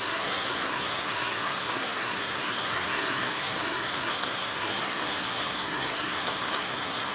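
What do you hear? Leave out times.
Heavy rain in a steady downpour: a dense, even hiss of drops splashing onto a waterlogged courtyard.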